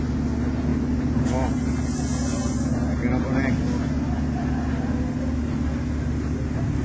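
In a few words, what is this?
machinery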